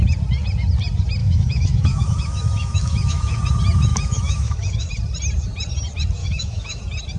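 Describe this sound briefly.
Swallows twittering.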